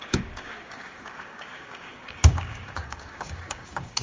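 Table tennis ball clicking off rackets and the table during a fast rally, with a louder knock about two and a half seconds in and a quick, irregular run of clicks near the end.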